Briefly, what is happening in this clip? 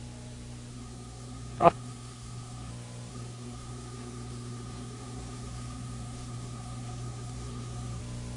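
Steady electrical hum with hiss on the audio track of an early-1980s analog video recording.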